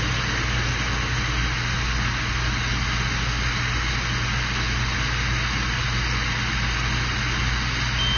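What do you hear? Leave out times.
Water from a pull-down kitchen sprayer pouring steadily into a countertop dishwasher's built-in water tank, a constant splashing hiss.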